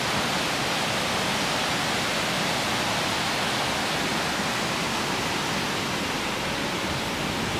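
Mountain river rushing over boulders and small rapids: a steady, even rush of white water.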